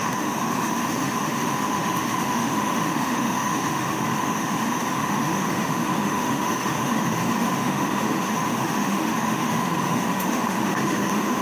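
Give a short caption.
Live-steam model Climax locomotive's vertical twin-cylinder steam engine running steadily on a test run, a continuous fast mechanical beat with hiss.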